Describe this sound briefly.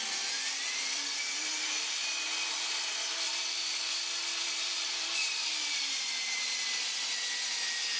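10-inch table saw running and ripping a long, wide board: a steady cutting noise over the blade's whine, which sags in pitch and recovers a couple of times along the cut.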